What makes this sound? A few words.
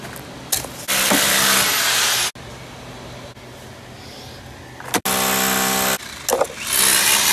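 reciprocating saw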